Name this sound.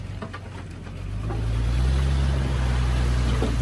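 diesel engine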